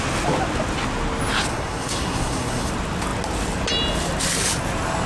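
Steady hum of a busy street stall, with a few sharp clinks, one of them briefly ringing, and a couple of short scrapes.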